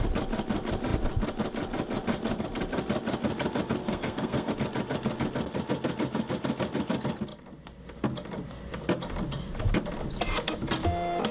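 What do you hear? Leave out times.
Brother SE600 embroidery machine stitching at speed, with a rapid, even needle-and-hook rhythm.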